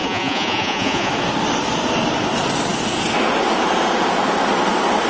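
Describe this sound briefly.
Several go-kart engines running and revving as the karts lap an indoor track.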